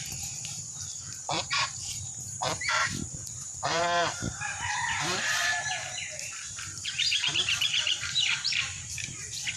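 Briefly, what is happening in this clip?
Domestic geese calling.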